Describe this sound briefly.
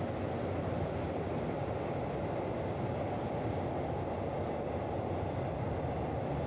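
Diesel-electric locomotive (SRT Alsthom ALS class) hauling a passenger train out of the station.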